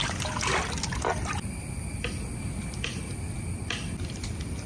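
Hands stirring and lifting water in a steel pot, with brief splashing. Then a knife cutting tomatoes on a plastic cutting board, three sharp taps a little under a second apart.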